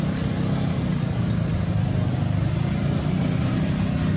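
Steady low rumble of background traffic noise, with no monkey calls standing out.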